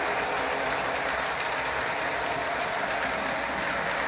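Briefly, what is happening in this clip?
A model train runs steadily along the track: the even running noise of a model steam locomotive's motor and freight cars' wheels rolling past close by.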